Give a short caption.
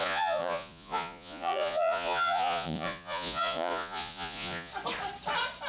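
Small dog barking and yipping over and over in excited play, a quick string of short barks while it jumps at a balloon.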